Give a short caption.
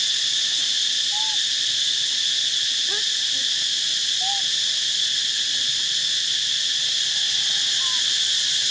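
A steady, high-pitched insect chorus with no break or change in level.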